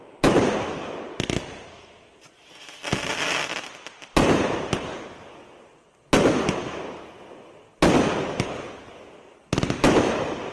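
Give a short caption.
A 21-shot consumer fireworks cake with mixed 0.8-inch and 1.2-inch tubes firing.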